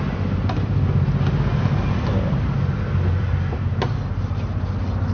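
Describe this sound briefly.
A steady low mechanical hum under the soft scrubbing of a hand and pad on the rear window glass, as old window-film adhesive is rubbed off the defogger lines with petrol.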